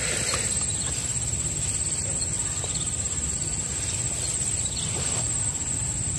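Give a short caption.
Insects droning steadily at one high pitch in tropical swamp vegetation, over a low background rumble, with a couple of faint knocks.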